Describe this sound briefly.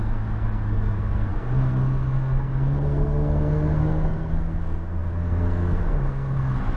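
Hyundai Azera's V6 engine heard from inside the cabin while driving, its pitch rising as the car accelerates and stepping down with each gear change, over steady road noise.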